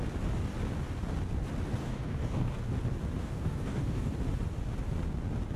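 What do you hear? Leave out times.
Wind buffeting the microphone as a steady low rumble.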